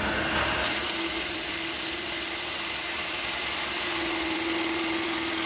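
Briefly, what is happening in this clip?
Wood lathe turning an epoxy bowl.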